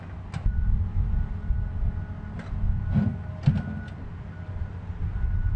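Small portable generator's engine running with a steady low hum. A few sharp knocks and clicks stand out, mostly around the middle.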